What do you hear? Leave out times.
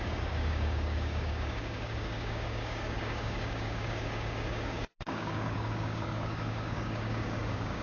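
Scania R V8 diesel truck engine idling steadily.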